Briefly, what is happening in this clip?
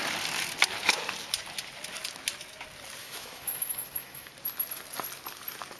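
Mountain bike riding over a cedar plank bridge and dirt trail and passing close.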